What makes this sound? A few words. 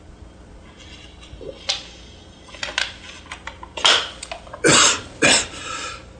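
cough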